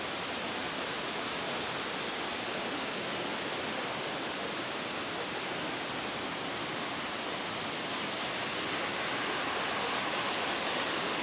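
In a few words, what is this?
waterfall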